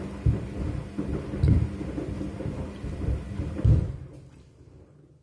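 Front-loading washing machine drum tumbling shoes in water: heavy thuds as the shoes drop against the drum, over sloshing water, the loudest thud about three and a half seconds in. The drum then stops and the sound dies away near the end.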